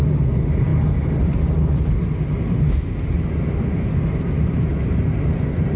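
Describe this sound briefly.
Steady low rumble of a motor vehicle in motion.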